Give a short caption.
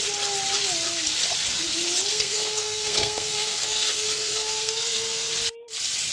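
Ground khaarkol leaf paste frying in a metal kadai: a steady sizzle, with a metal spatula scraping and tapping the pan as the paste is stirred and cooked down.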